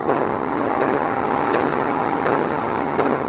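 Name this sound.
construction machinery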